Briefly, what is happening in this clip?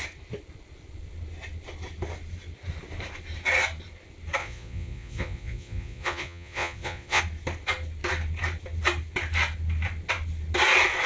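Steel trowel scraping and knocking as tile mortar is scooped from a bucket and spread across the back of a floor tile.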